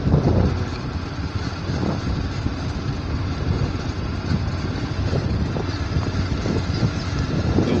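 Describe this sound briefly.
Motor scooter being ridden along a road: a steady low rumble of its engine and the rush of air past the microphone, with uneven louder gusts.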